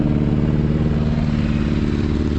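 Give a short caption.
A motorcycle engine running under way with a steady note.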